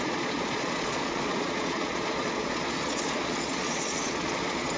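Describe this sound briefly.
A spinning reel winding and ratcheting as a rainbow trout is played on the line, over a steady rush of water from the pond's water jet.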